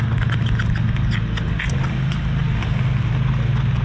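A steady low hum like a running motor, with many light clicks and ticks over it.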